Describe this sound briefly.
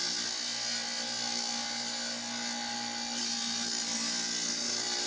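Kobalt wet tile saw running, its blade grinding through a firebrick as the brick is pushed along the table. The sound steadies.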